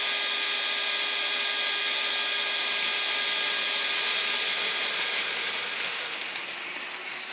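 Battery-powered Plarail toy train running: the small electric motor and gearbox give a steady whine, over a rattle of plastic wheels on plastic track. It eases off slightly near the end.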